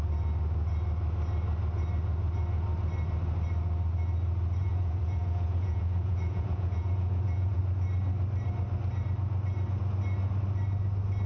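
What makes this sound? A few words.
passenger train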